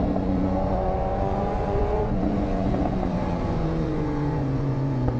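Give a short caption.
Superbike's inline-four engine pulling hard through the gears.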